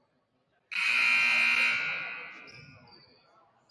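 Gym scoreboard buzzer sounding once: a sudden, loud, harsh blast about a second in, held for roughly a second and then dying away over the next second.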